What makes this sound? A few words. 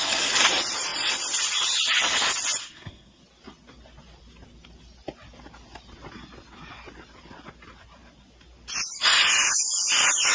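steam cleaner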